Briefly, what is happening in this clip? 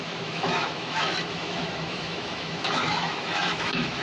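A metal ladle stirring and scraping around a metal pot of thin yogurt-and-gram-flour kadhi in repeated strokes. The kadhi is kept stirred constantly so the yogurt does not split.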